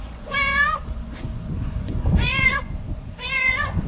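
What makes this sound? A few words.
cat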